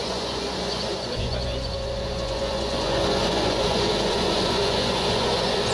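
Large aluminium wok of liquid bubbling hard on a stove while a ladle stirs it: a steady rushing, bubbling noise that grows a little louder about two and a half seconds in.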